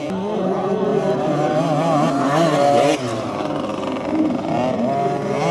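Engines of 50cc two-stroke motocross minibikes revving hard, the pitch climbing and dropping quickly with each twist of the throttle and gear change.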